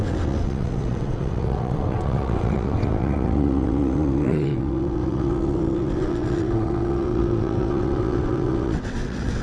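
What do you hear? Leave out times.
Motorcycle engine running on the road under the rider's throttle. Its pitch climbs steadily, drops back and climbs again several times as the rider accelerates, shifts gears and eases off, with a few stretches held at steady speed.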